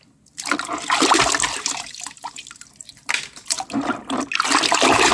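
Water sloshing and splashing as a hand swishes through it in a plastic tub: a short spell about half a second in, then a longer one from a little past the middle.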